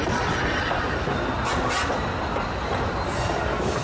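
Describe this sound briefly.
Class 01.10 steam locomotive rolling slowly on rails.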